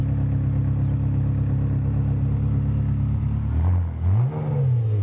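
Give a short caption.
Three Ferrari engines in turn.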